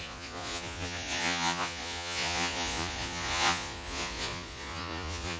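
Aluminium foil wrapping being torn and peeled open by hand, crinkling and crackling irregularly.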